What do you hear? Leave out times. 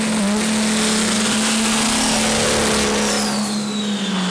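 Cummins diesel drag truck at full throttle.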